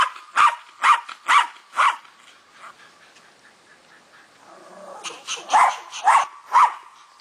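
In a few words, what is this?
dog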